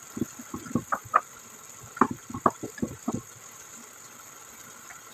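Wooden spoon stirring fettuccine in cream sauce in a pot, a quick string of short soft knocks and scrapes for about three seconds, then only a faint steady hiss.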